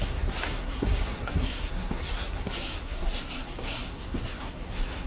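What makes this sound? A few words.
footsteps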